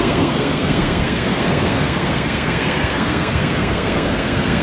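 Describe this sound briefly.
Steady rushing roar of the Rhine Falls and the turbulent river water around the boat. Wind gusts on the microphone add low rumbles a few times.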